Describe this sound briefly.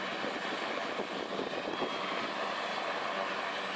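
AgustaWestland AW139 helicopter's twin turboshaft engines and main rotor running steadily on the ground before lift-off, with a steady high turbine whine over the engine and rotor noise.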